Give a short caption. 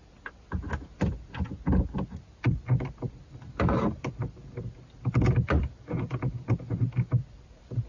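A Craftsman 7 mm hand nut driver tightening small hex-head screws into the plastic dash.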